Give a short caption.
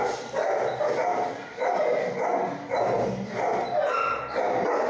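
Many shelter dogs barking at once, a continuous din of overlapping barks and yips.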